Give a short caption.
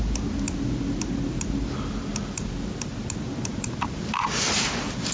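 Omron D2FC-F-K (50M) mouse microswitch being pressed and released by finger, giving short, sharp clicks repeated irregularly.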